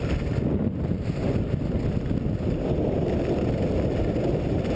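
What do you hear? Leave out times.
Wind rumbling and buffeting on the camera's microphone during a fast downhill ski run, mixed with the skis running over packed snow. It is a steady, loud, low rumble with no break.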